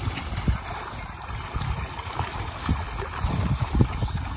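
Fish thrashing in a crowded seine net in shallow pond water: irregular splashes and sloshing, with a louder splash about four seconds in.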